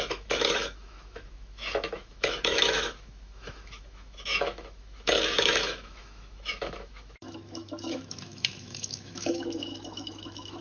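Steel pet bowl knocked and scraped across a wooden floor in a string of short clatters, then, after a cut, a tap's stream running steadily into a plastic bottle.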